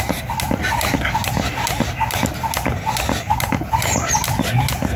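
Jump rope skipping on asphalt: the rope slaps the road and sneakers land in a steady rhythm of sharp taps, about three a second.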